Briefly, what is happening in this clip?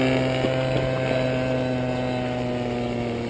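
Internal-combustion engine of a radio-controlled Ultimate aerobatic biplane, droning in flight overhead.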